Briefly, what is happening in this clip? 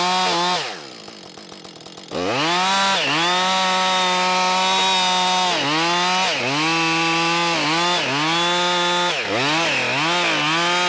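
Two-stroke gas chainsaw running at high throttle while cutting wood, its pitch sagging and recovering again and again as the chain loads up in the cut.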